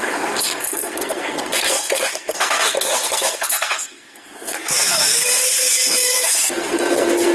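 Steel dent-pulling gear being rigged on a car's rocker panel: a chain and coiled-wire puller clinking and scraping against the sheet metal with many small clicks. About halfway through there is a brief lull, then a louder harsh noise for a second or two.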